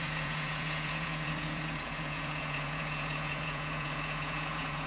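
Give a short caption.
CFR Marfă LDH diesel-hydraulic shunting locomotive running steadily as it moves slowly past at close range, its engine a low, even drone.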